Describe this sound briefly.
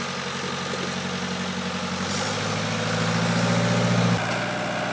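The 80-horsepower diesel engine of a Fiat-Hesston 80-66 DT tractor running while it drags a chained boulder through the bush. Its engine note steps up and down several times.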